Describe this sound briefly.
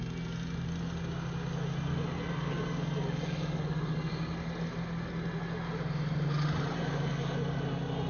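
Toyota truck's engine revving up and down as it spins on an icy lot, over a steady engine drone.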